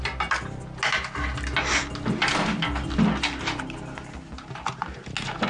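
Hands handling cables and plastic parts inside a computer case: scattered light clicks and knocks with some rustling.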